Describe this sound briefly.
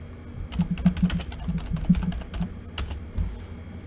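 Typing on a computer keyboard: irregular key clicks in short quick runs.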